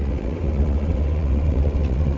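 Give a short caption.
2011 CAT 306 mini excavator's diesel engine running while the machine is being operated.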